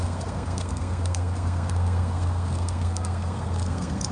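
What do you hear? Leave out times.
Puppy gnawing a wooden stick: scattered small clicks and cracks of teeth on wood, over a steady low hum.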